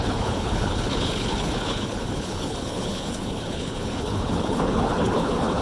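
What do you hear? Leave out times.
Automatic car wash spraying and scrubbing the car, heard from inside the cabin as a steady rushing noise.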